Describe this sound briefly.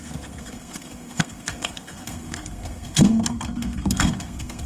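Hard plastic toy guns clicking and clattering against each other as they are handled in a cardboard box.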